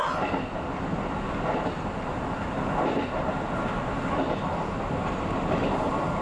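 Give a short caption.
Running noise of a JR 313 series electric train heard from inside the driver's cab.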